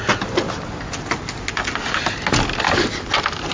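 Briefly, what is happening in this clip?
Wooden door being handled and opened: a scattered run of sharp knocks and clicks from the latch and door, with footsteps.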